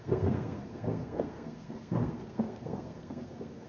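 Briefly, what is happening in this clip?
Thunderstorm.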